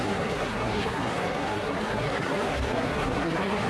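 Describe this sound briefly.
Choppy sea washing at a harbour with wind: a steady rushing of water, with irregular low buffeting of wind on the microphone.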